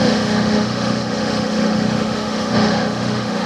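Engine of a motorized outrigger fishing boat running steadily under way, with the wash of water along the hull.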